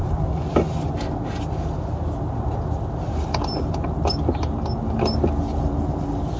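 A steady low rumble sets in about a third of half a second in. Over it come a few light clicks and knocks from working a hand pump that pushes Haldex coupling fluid up a filler tube.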